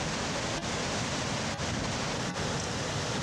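Floodwater of a river in spate rushing past: a steady, even rush of water noise, broken by brief dips in level about once a second.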